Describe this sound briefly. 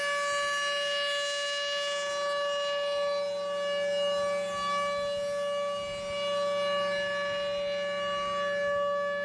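Federal Signal Thunderbolt 1000 warning siren sounding one steady, held tone at full pitch, its loudness swelling and fading gently as the horn rotates: a routine test of the outdoor tornado warning siren.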